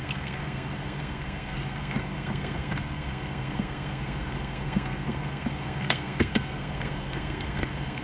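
Computer keyboard keys being pressed, scattered irregular clicks, with two louder key strikes about two-thirds of the way in, over a steady low hum.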